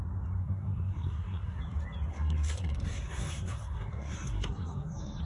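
Outdoor background with a steady low hum and faint bird chirps, and a paperback picture book's page being turned, its paper rustling briefly around the middle.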